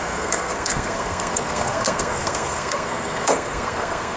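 A few faint, scattered clicks of plastic as fingers unhook the feeder roller and work it off its shaft inside a laser printer, the clearest about three and a half seconds in; otherwise near silence.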